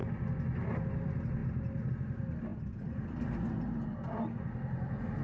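Tractor engine running steadily under load while its front loader pushes snow, with a few faint knocks.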